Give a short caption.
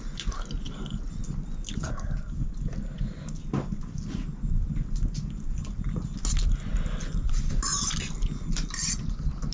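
Eating.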